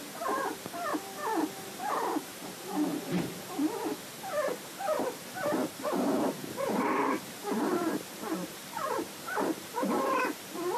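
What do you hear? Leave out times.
Young puppies whining and whimpering.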